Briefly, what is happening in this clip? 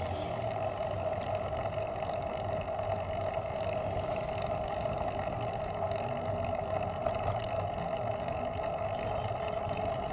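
Steady drone of wind and tyre noise from a bicycle rolling along an asphalt road.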